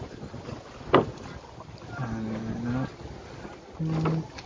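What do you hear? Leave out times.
Men's voices giving two short, drawn-out calls while hauling the ropes of a Chinese fishing net.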